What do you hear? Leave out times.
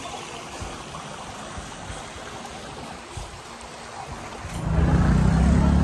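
Steady rush of splashing water from pool fountains and basins.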